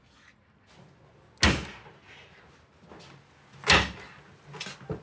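Domino tiles slapped down on a wooden table: two loud, sharp clacks, about one and a half seconds in and again near four seconds, then a few lighter knocks near the end.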